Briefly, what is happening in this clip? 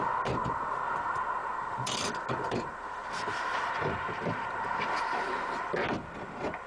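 A Westfalia camper's folding table being taken down from its overhead storage spot: a series of knocks, clicks and clatters.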